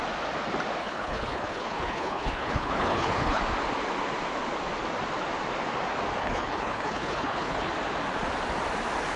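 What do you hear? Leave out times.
River water rushing over a shallow, stony riffle: a steady hiss of flowing water.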